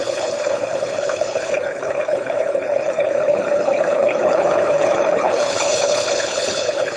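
Underwater sound picked up through a diving camera's housing: a steady hum over a haze of water noise.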